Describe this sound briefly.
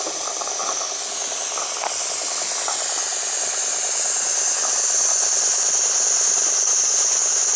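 Wilesco D14 model stationary steam engine hissing steadily with escaping steam as it runs.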